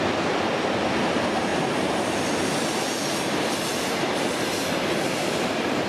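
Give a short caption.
Steam-hauled train running at speed: a steady, unbroken rolling noise of the wheels on the track.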